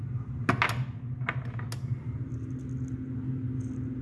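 A few sharp clicks and knocks as a glass pepper grinder is lifted off a countertop and handled: two close together about a second in, then two more a little later, over a steady low hum.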